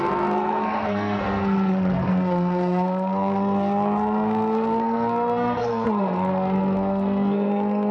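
Race car engine pulling hard up the hill at full throttle, its note climbing steadily as it accelerates. It drops sharply at an upshift about five and a half seconds in, then climbs again.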